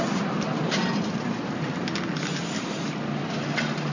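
Aerosol spray-paint can hissing in short bursts: one ending just after the start and another about two and a half seconds in. A sharp click comes about a second in and another near the end.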